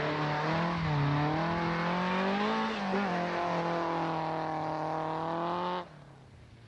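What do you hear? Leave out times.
Rally car engines running at full throttle as the cars pass, the engine note climbing and falling again and again with each gear change and lift of the throttle.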